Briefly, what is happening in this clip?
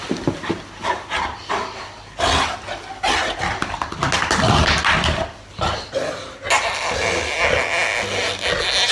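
A Boerboel mastiff rough-housing with a person: irregular bursts of breathing and scuffling.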